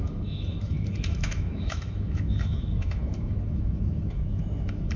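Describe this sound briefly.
Small clicks and taps of a screwdriver working the terminal screws of a miniature circuit breaker and handling its cable lugs.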